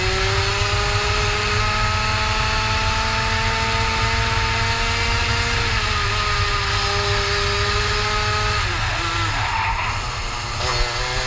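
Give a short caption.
Rotax Max kart's 125 cc single-cylinder two-stroke engine heard onboard at speed.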